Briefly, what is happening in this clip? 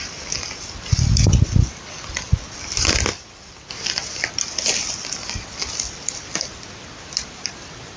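Footsteps crunching over dry forest litter of twigs, pine needles and leaves: scattered faint crackles and snaps, with a few dull low thumps.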